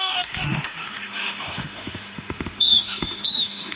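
Referee's whistle blown in two short, loud blasts in the second half, as the goal is given, after players shout. Scattered knocks of play and a steady low hum run underneath.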